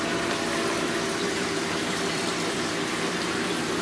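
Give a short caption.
Steady rush of circulating water with a faint low hum from a reef aquarium's pump and filtration.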